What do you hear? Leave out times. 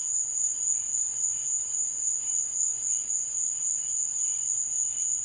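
A night chorus of insects: a continuous high-pitched trill that holds steady, with no thunder.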